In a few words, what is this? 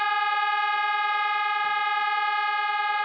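siren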